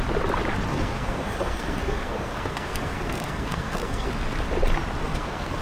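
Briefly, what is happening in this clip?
Wind blowing over the microphone outdoors: an uneven low rumble and hiss that rises and falls in gusts.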